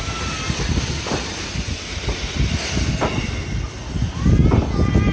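C11 steam tank locomotive moving slowly past, its steam hissing and running gear rumbling, with scattered knocks. It grows louder about four and a half seconds in.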